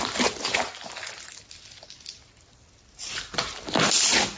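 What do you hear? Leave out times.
Hands kneading, squeezing and stretching a thick, glossy slime, making sticky crackling and tearing sounds. They come in bursts.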